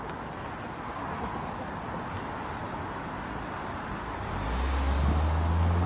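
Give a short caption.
Steady city street traffic noise.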